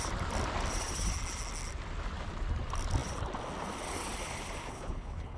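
Wind buffeting the microphone over waves lapping, with two stretches of a high whirring, each about two and a half seconds long, from a fishing reel while a hooked fish is played on a bent rod.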